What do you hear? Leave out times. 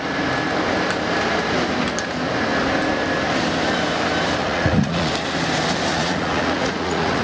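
Ponsse Ergo forest harvester at work: its engine and hydraulics run loud and steady while the harvester head grips, feeds and cuts tree stems.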